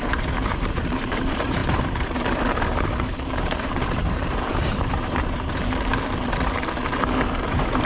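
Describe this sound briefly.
Mountain bike riding fast over a rocky dirt trail: a steady rush of wind on the microphone and tyre rumble on gravel, with scattered clicks and rattles from stones and the bike.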